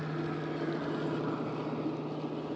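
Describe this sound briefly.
DCC sound decoder in an OO-gauge Deltic model playing Napier Deltic diesel engine sound through a small enclosed speaker. The engine drone runs steadily and its note shifts a couple of times.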